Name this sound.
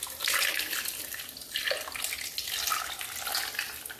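liquid pouring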